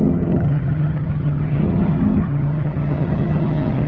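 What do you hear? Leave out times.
Dirt bike engines revving unevenly, the pitch rising and falling as the riders work the throttle over rough ground.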